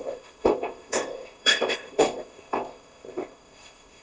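Footsteps on a hard floor, about two a second, growing fainter as someone walks away carrying a tray, with a light clink of dishes among them.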